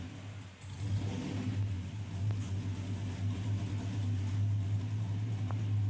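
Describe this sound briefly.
A 6.0-litre LS V8, swapped into a dually pickup in place of its original 350, running at a steady idle through its exhaust.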